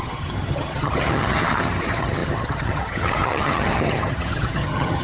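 Lake water washing and surging against the shore in two swells, with wind on the microphone.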